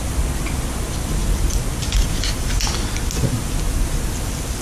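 Light plastic clicks and taps from handling a Logitech C922 webcam and its hinged clip mount, about half a dozen scattered through the middle, over a low rumble of hands moving the camera.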